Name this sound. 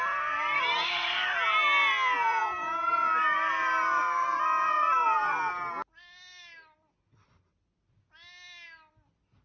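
cat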